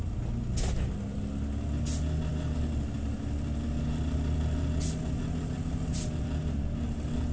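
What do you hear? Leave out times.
TCV Karat city bus engine heard from inside the cabin while driving, its pitch rising and falling with the changes in speed.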